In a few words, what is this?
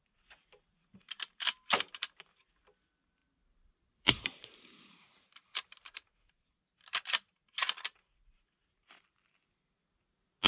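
pistol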